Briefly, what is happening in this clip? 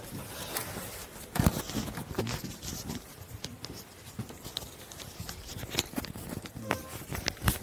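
Handling noise during a speaker change-over at the lectern.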